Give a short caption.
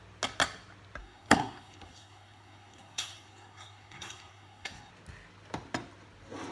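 Spoons and forks clinking against ceramic plates and a serving bowl while eating: about eight short, sharp clinks spread irregularly.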